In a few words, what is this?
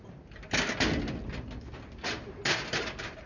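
animal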